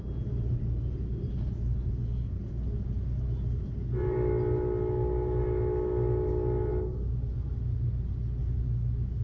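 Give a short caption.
Amtrak Cascades locomotive's multi-chime horn over the steady rumble of the moving train.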